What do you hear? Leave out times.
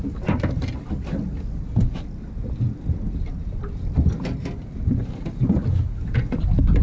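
Wind rumbling on the microphone by open water, with scattered handling knocks and faint voices.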